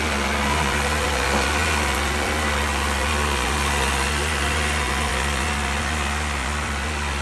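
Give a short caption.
Case 1845C skid steer's diesel engine running steadily, a low drone that slowly fades as the machine drives away.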